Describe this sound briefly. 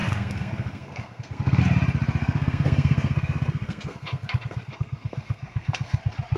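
Small commuter motorcycle engine running as the bike is ridden up stone steps.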